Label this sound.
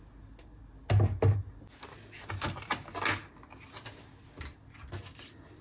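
water tap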